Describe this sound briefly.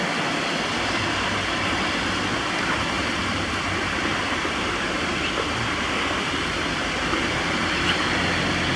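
Steady hiss of rain falling on trees and pavement, with wind in the foliage, during a thunderstorm.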